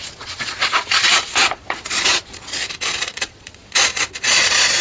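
A Mora Companion knife with a freshly sharpened Scandi edge slicing through a sheet of printed paper in a series of short cutting strokes, with the paper rustling. A longer slice comes near the end.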